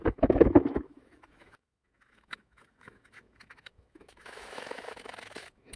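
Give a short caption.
A stiff brush scrubbing carbon deposits off a soapy metal EGR valve.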